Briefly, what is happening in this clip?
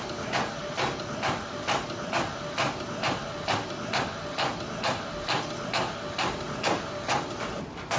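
Epson EcoTank ET-3830 inkjet printer printing a page.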